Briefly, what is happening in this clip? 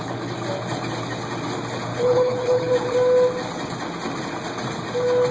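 Pedal-driven air compressor running with a steady noise while a homemade organ pipe sounds a single note in short toots.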